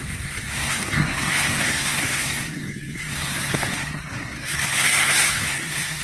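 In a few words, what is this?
dry stalks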